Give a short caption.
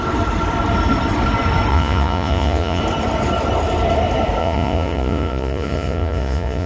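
Class 66 diesel freight locomotive approaching and passing slowly with a train of box wagons, its engine running under a heavy rumble of wheels on rail.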